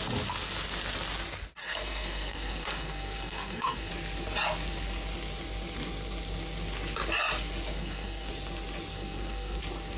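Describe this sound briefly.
Chicken malai kababs sizzling gently in cream in a pan over a low flame, with a cooking utensil clinking against the pan now and then, about a dozen times.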